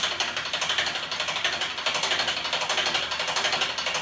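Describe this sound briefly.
Homemade magnet engine spinning fast: its crankshaft, arms and small electric motors make a steady, dense clatter of rapid clicks.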